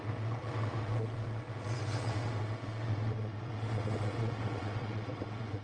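Vertical electric irrigation pump motor running after being switched on, a steady low hum over an even mechanical noise.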